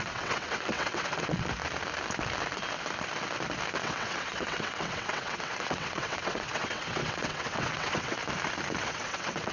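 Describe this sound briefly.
Steady rain falling on a hunting ground blind's fabric, many separate drops tapping sharply over an even hiss.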